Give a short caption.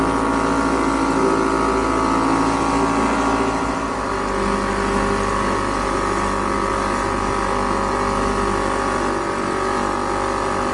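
Antique British Seagull two-stroke outboard motor running steadily.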